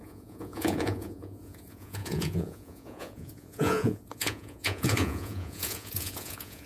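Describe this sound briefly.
Scattered clicks, taps and rustles of gloved hands and a small tool working on a gas furnace's burner assembly.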